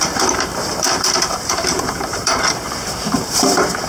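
Irregular sharp clicks and light taps, several close together in the first second and a half, then a few more spaced out.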